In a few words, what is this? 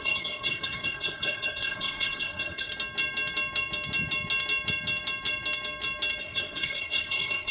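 crossing bell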